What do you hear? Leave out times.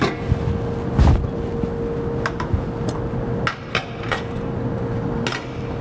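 Glassware and stainless-steel chafing dishes clinking and knocking as they are handled and set out, in scattered sharp clinks.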